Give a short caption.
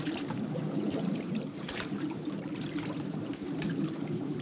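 Seawater flowing and sloshing across a flooded ship's corridor, with scattered splashes as a person wades into the water.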